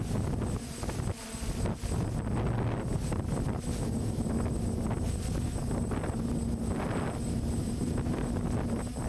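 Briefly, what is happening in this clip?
DJI Flamewheel F550 hexacopter's six motors and propellers running in flight, heard from the camera on board: a low hum that steps up and down in pitch as the motors change speed, with rushes of wind noise on the microphone several times.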